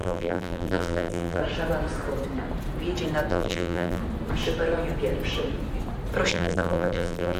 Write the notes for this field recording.
Binaural recording of Central Warsaw railway station hallways with announcements at the end. Recorded with Soundman OKM + Zoom H2n